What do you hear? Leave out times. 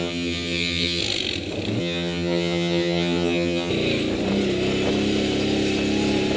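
Large touring motorcycle's engine running at low speed, its note rising and falling with the throttle as it rides over a rough grass track, with occasional knocks and rattles from the bumps.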